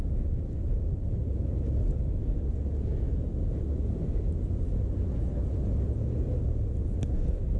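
Blizzard wind blowing across the microphone: a loud, steady low rumble.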